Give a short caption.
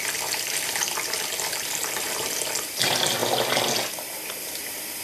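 Kitchen mixer tap running steadily into a plastic washing-up bowl, the stream falling onto a sponge; the tap is being left on until the hot water comes through.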